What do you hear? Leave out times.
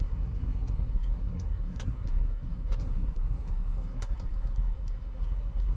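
Honda Civic's 1.8-litre i-VTEC four-cylinder engine accelerating, with road noise.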